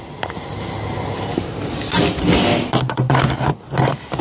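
Handling noise of objects being moved about: a single click, then a rustling scrape about two seconds in, and a quick run of clicks and knocks near the end.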